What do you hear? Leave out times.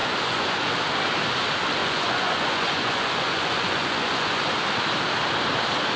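Heavy rain falling steadily on tree foliage, a constant even hiss.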